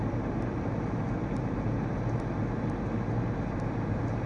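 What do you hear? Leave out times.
Steady engine drone of fire apparatus running at a vehicle fire.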